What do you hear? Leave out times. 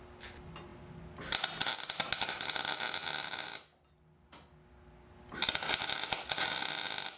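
Electric arc welding of a steel bracket onto the mini bike's brake caliper mount.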